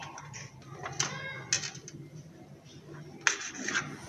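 Kitchen knife cutting the crust off a slice of white bread on a plastic tray: quiet scraping with a few light clicks, the loudest near the end.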